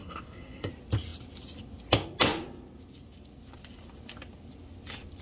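Steering shaft parts and a plastic tube retainer being handled and fitted by hand: scattered light clicks and knocks, with two sharper knocks a little past two seconds in, the second ringing briefly.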